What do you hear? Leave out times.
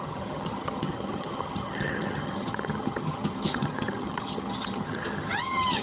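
Very young kitten mewing.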